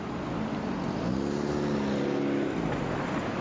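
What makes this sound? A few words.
siren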